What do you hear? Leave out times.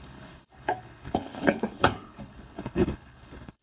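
A metal spoon clinking and scraping against a metal cooking pot and a china plate as butter is spooned onto rice.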